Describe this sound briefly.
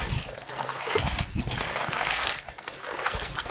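Wind buffeting the phone's microphone in uneven gusts, over the splashing of feet wading through shallow seawater.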